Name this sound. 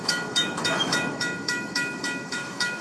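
crossing bell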